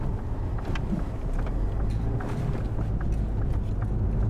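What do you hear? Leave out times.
Car cabin noise while driving: a steady low rumble of engine and road, with scattered small clicks.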